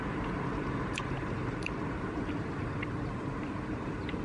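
A dog treat crunching twice as it is bitten and chewed, about a second and two seconds in, over a steady low outdoor rumble.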